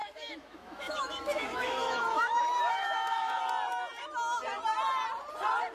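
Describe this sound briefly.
A crowd of fans shouting and cheering, many voices overlapping.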